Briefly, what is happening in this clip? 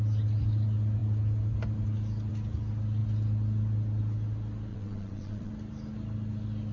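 A steady low mechanical hum, like an engine or motor running nearby, swelling and easing slightly, with faint scattered ticks over it.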